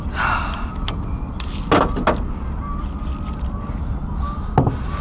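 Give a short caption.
Hard knocks on an aluminum fishing boat.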